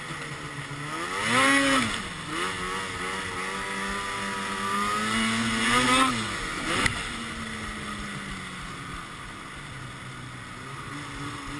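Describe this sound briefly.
A 2012 Arctic Cat XF 800 snowmobile's two-stroke engine, fitted with a Sno Stuff high-performance silencer, running under a rider's throttle.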